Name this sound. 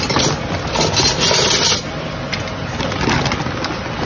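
plastic bag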